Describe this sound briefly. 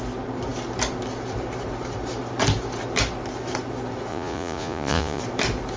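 Football trading cards being flipped one after another through the hands, the card edges giving sharp, irregular clicks and snaps, about ten in all, over a faint steady low hum.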